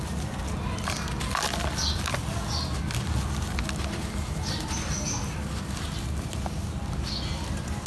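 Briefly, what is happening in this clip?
Hands squeezing and crumbling wet, gritty sand-cement mud in a plastic basin: soft wet squelching with short sharp gritty crunches.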